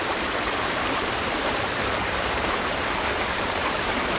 Stream, Cicada sounds, Traffic Sound
Zoom H4n+Rode NT4 ( soundmap 20120625-6)
25 June, 10:14